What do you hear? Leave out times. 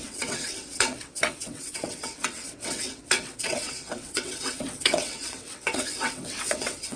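A metal spoon stirring split moong dal frying in ghee in a pressure cooker pot, with frequent scrapes and clinks against the pot over a light sizzle.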